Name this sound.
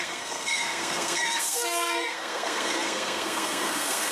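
train horn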